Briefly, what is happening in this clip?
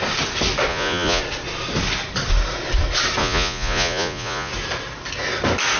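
Two people breathing hard through a continuous set of bodyweight squats on a wooden floor, with scattered light knocks.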